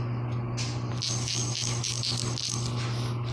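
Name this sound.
phone typing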